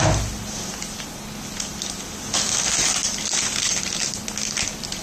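A dull thump right at the start, then thin clear plastic packaging bag crinkling and rustling as it is handled, from about two and a half seconds in.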